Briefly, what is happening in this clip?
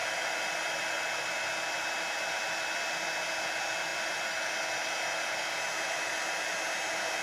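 Craft heat gun blowing steadily, a hiss of air over an even motor whine, heating embossing powder to melt it.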